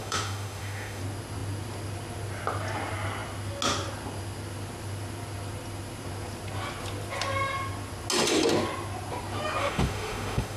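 Steel ladle clinking against an aluminium pot and a plastic strainer while hot drink is ladled into a glass mug: a few sharp clinks, with a louder clatter about two-thirds of the way through, over a low steady hum.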